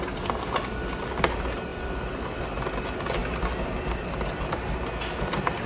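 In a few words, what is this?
lovebird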